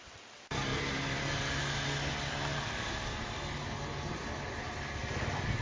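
A steady engine hum with a rush of noise, starting abruptly under a second in after a short quiet stretch.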